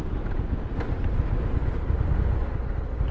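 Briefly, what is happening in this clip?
Indian Chief Bobber's 116 cubic-inch V-twin running under the rider, with wind rush on the microphone at road speed.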